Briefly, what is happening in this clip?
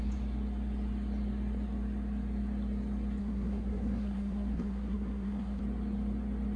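Steady low hum of a small motor, with a constant tone near 200 Hz and a deeper drone beneath, unchanging throughout.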